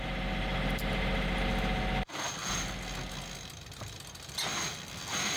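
Sailboat's inboard engine running with a steady drone, heard from inside the cabin, until it cuts off abruptly about one and a half seconds in. Then a quieter rush of wind and sea with a few brief louder bursts.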